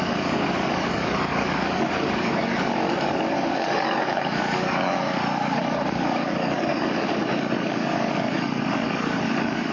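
Plate compactor running steadily, its small gasoline engine driving the vibrating steel plate as it tamps down a fresh asphalt patch.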